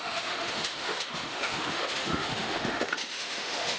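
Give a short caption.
Many pigs squealing and grunting together at feeding time, a dense, continuous din.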